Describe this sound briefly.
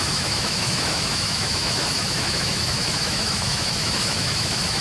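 Steady, high-pitched insect chorus holding one constant pitch, over a faint outdoor hiss.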